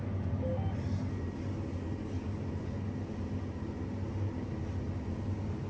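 Combine harvester running steadily while cutting crop, heard from inside the cab: an even, low mechanical hum of engine and threshing machinery.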